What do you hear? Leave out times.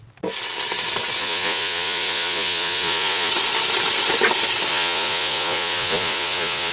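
Vegetables tipped into hot oil in a pan.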